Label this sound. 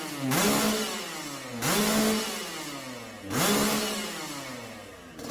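motorcycle engine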